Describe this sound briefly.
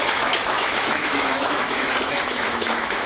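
An audience applauding: sustained, steady clapping from many hands.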